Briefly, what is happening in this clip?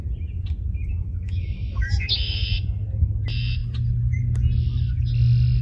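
Red-winged blackbird calling and singing: short high chirps repeat.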